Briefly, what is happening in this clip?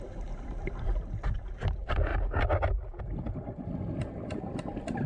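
Scuba diver breathing underwater through a regulator.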